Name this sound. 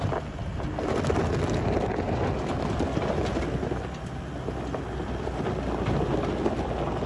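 skid steer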